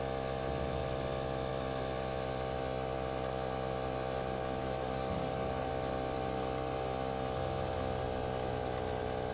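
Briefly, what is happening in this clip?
Motorcycle engine running under way.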